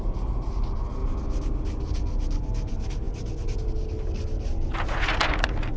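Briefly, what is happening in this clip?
Sheets of paper rustling as they are handled.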